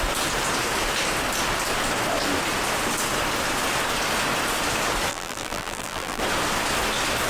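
Steady rain falling, with individual drops heard as many small ticks.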